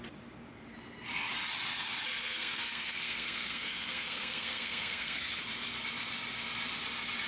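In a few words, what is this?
RC car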